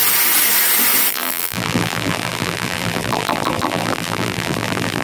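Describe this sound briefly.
A steady hiss over a faint low hum.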